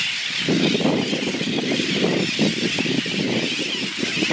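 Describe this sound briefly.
Seabird colony din.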